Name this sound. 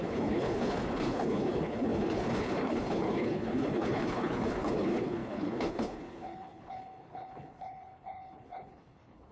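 level crossing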